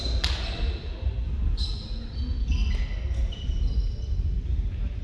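A volleyball bounced twice on the sports-hall floor, about half a second apart, followed by several short high squeaks of sneakers on the floor, over a steady low hall rumble.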